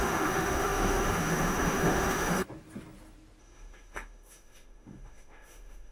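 A loud, steady rushing noise with a low hum cuts off abruptly about two and a half seconds in. After it come faint footsteps and a few light knocks in a quiet room.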